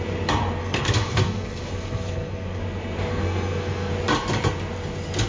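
Metal sheet trays of frozen cookie dough scraping and clattering as they slide onto the racks of a commercial oven, in two short bouts, over a steady machine hum.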